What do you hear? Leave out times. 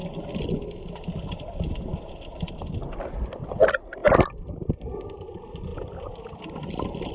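Underwater water noise picked up through a GoPro's waterproof housing: a steady, muffled low rush of moving water.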